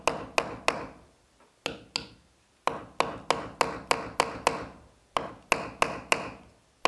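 Hammer knocking a nail into a plastered wall, to hang a plaque. The blows come in quick runs of about three a second with short pauses between runs, and each blow has a brief metallic ring.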